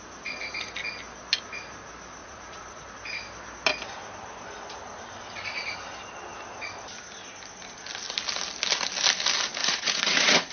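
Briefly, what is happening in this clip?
Kitchen knife slicing garlic cloves on a wooden chopping board: a series of sharp, irregular knocks as the blade hits the board.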